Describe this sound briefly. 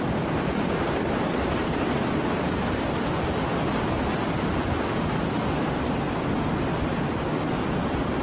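Ocean surf on a rough sea.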